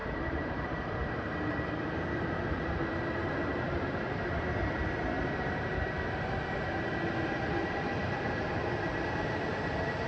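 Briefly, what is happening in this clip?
E5 series Shinkansen train running along an underground station platform. A steady high whine holds for most of the time over the rolling noise, and a hiss grows louder past the two-thirds mark.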